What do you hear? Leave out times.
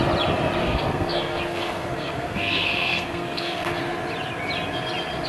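Birds chirping in short repeated calls over a faint steady hum, the whole sound fading out.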